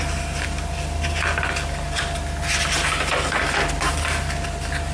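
Pages of a small sketchbook being handled and turned by hand: faint paper rustles and light taps, mostly in the middle of the stretch, over a steady low hum.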